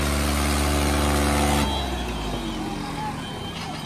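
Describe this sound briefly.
Swaraj 855 FE tractor's three-cylinder diesel engine running flat out under full load, pulling hard against another tractor, steady and loud.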